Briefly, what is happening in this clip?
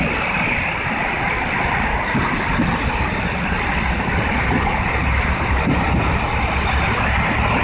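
Steady rumble of wind on the microphone and city traffic.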